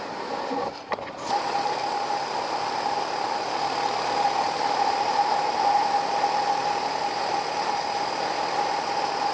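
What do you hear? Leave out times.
Wind rush and road noise from a Suzuki DR650 motorcycle ridden at road speed, with the engine underneath.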